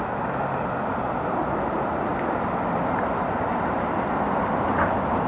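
ER2 electric train approaching while still far off: a steady, even running noise that grows slightly louder, with a faint click about five seconds in.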